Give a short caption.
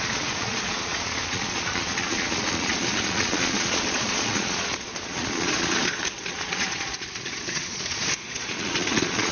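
Several battery-powered Plarail Advance toy shinkansen trains running on plastic track: a steady, dense whirring and rattling of small motors and wheels. The mix shifts abruptly a few times.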